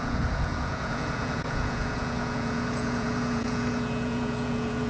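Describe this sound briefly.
Truck-mounted crane's engine running steadily with a constant droning hum while it hoists a steel beam.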